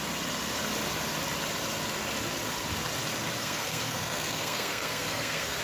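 Food sizzling steadily in a wok, an even frying hiss.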